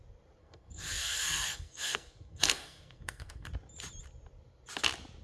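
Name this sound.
power driver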